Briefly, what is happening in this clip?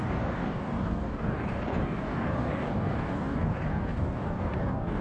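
Steady wind rushing over a bicycle-mounted action camera's microphone while riding at speed, with a few faint ticks from the bike over the road surface.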